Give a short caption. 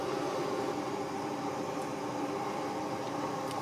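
Large pot of soup broth steaming, with broth being ladled and poured, over a steady hiss and hum, and a few sharp clinks.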